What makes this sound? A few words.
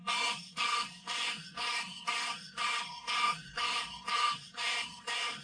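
fire alarm horn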